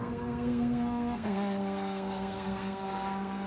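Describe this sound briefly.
Mitjet 2.0 race cars' Renault 2.0-litre four-cylinder engines running hard on track, the engine note climbing in pitch several times and changing abruptly between climbs as the cars accelerate and shift.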